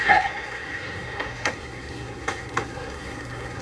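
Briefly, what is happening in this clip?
Tableware clinking at a dinner table: about six short, sharp clicks and taps at uneven intervals, like utensils, plates and a glass knocking on a table.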